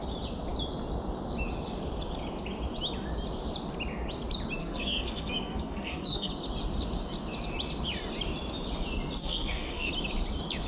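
Many small songbirds chirping and singing at once, dense overlapping short calls, over a steady rushing background noise.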